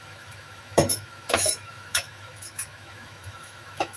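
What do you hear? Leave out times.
Kitchen knife scraping sliced bitter melon off a wooden cutting board into a ceramic bowl: a few sharp, irregular knocks and clinks of the blade on board and bowl.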